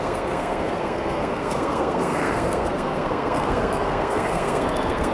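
Strong wind blowing across the microphone with surf breaking on the shore: a steady, unbroken rush of noise.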